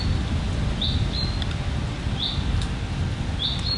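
A small bird repeats a short, high chirp roughly once a second in woodland, over a steady low rumble.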